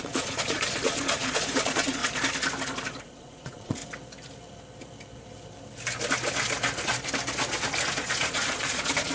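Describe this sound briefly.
Borax solution sloshing and rattling in a plastic bottle shaken rapidly by hand to dissolve the borax.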